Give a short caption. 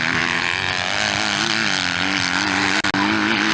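Motocross bike engines revving, their pitch repeatedly rising and falling as the riders work the throttle.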